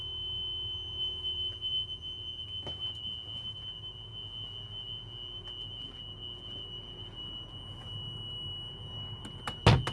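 School bus emergency exit alarm sounding a steady high-pitched tone, the signal that the emergency exit window is open. Near the end a few sharp clunks as the exit window is shut, and the tone cuts off.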